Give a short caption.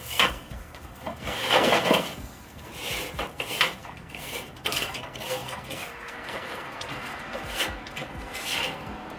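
Metal cooking grate of a Weber kettle grill being scraped clean while still hot.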